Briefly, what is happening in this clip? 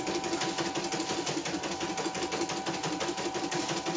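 Computerized embroidery machine stitching a design.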